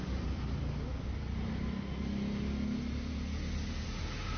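Honda PCX 160 scooter's single-cylinder engine idling through an SKR aftermarket exhaust: a steady low running note that swells slightly about two seconds in.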